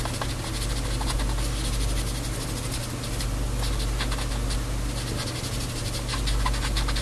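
Cotton swab rubbing back and forth over a small gloss-black resin model part, buffing metal polishing powder to a chrome shine: a faint, dry scratching of quick short strokes.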